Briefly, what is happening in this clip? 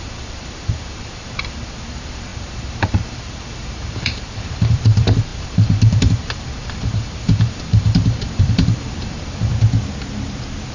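Computer keyboard typing in irregular runs of keystrokes with short pauses between them, and a few sharper single clicks.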